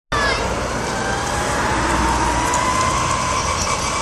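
Moped approaching, its engine whine rising slowly in pitch over a steady wash of road traffic noise.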